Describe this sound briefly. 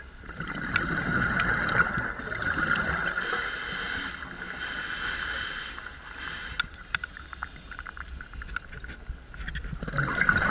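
Scuba diver's regulator breathing heard underwater.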